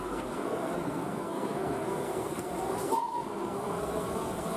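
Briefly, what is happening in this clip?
Heavy diesel dump truck's engine under load, labouring slowly up a steep hairpin climb.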